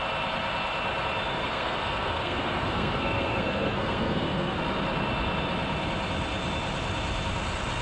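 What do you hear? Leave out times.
A heavy diesel engine running steadily at a constant speed, a continuous drone with several held tones.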